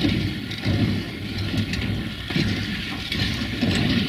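Steam train running: a pulsing low rumble with a hiss over it.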